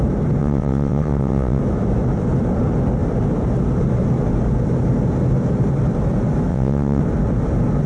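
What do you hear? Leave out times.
A car driving at a steady pace, heard from inside: a continuous low rumble of tyres on asphalt and engine drone.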